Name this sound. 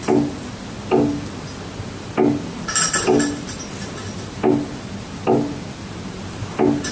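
knocking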